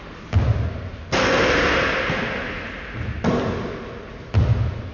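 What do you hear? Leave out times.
A basketball thudding on a hardwood gym floor, hitting the rim and being caught and passed during repeated shooting.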